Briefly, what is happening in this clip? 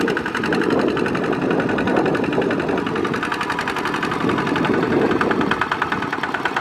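Two-wheel walking tractor's single-cylinder diesel engine chugging steadily under load as it hauls a loaded rice trailer through deep mud.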